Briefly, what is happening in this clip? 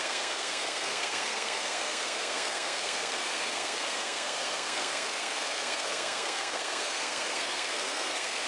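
Water rushing in a loud, steady, even stream, as from a waterfall or spillway.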